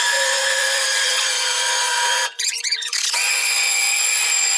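Electric drive motor of a vertical platform lift running with a steady whine as the platform moves, stopping for under a second about two and a half seconds in, then starting again.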